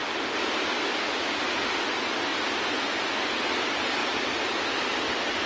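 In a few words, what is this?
waterfall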